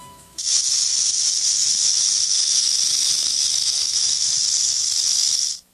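Rattlesnake buzzing its tail rattle: a steady, high, dry buzz that starts about half a second in and cuts off suddenly near the end.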